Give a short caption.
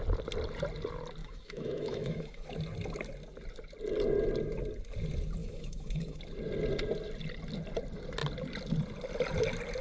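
Seawater sloshing and splashing around an action camera at the surface.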